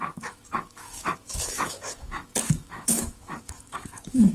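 Bernese mountain dog panting open-mouthed in short, uneven, wet breaths.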